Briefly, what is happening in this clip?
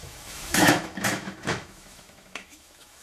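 A few clattering knocks of kitchen utensils and cookware.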